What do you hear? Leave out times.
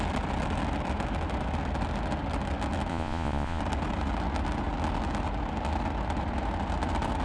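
Rocket Lab Archimedes methane–liquid-oxygen rocket engine in a hot-fire test.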